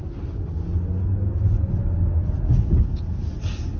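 Steady low rumble of a car's engine and road noise heard inside the cabin through a phone microphone, with a short hiss near the end.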